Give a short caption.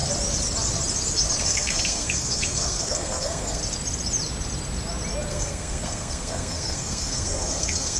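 Outdoor ambience with small birds chirping in a steady high chorus in the background, over a faint constant high whine.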